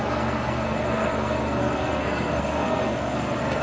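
Steady low mechanical hum of distant machinery, unchanging throughout, with a faint higher tone running along with it.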